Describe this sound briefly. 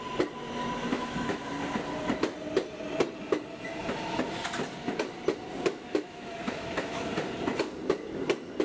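New York City Subway train pulling out of the station. Its traction motors whine in gliding tones as it speeds up, and its wheels click over the rail joints in a long run of sharp clicks.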